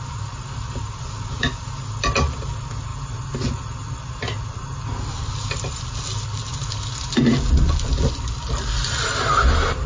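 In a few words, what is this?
waffle pan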